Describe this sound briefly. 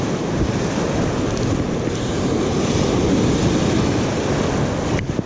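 Ocean surf breaking and washing through the shallows, a steady rushing wash that swells and eases, with wind buffeting the microphone.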